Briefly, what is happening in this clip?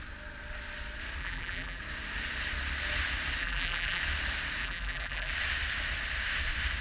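ATV riding along a rough dirt trail: engine and tyre noise buried under heavy wind buffeting on the camera microphone.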